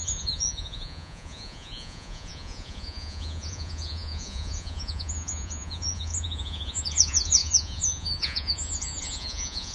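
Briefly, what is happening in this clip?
Small birds chirping, with quick high trills coming several times, over a low hum.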